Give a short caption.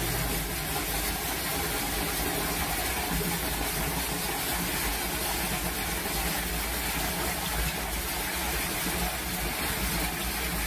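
Muddy storm water gushing steadily from a drain pipe into a plastic catch basin, splashing onto the water pooled in it.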